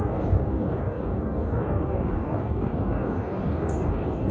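Jet aircraft flying high overhead: a steady low rumble. A few short high chirps come near the end.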